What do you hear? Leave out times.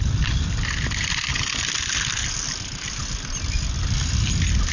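Rumble and crunching of travel along a rough gravel road, with a steady low rumble and irregular gusts of hiss.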